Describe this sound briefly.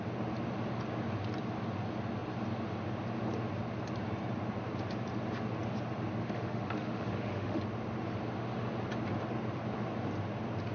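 Steady low mechanical hum, with a few faint clicks and taps.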